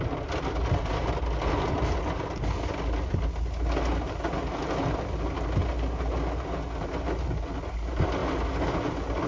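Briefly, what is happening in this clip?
Heavy thunderstorm rain: a steady downpour with low rumbling underneath that swells in places.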